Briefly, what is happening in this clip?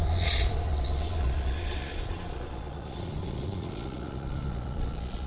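Peterbilt 337 tow truck's diesel engine pulling steadily as the truck drives, heard from inside the cab.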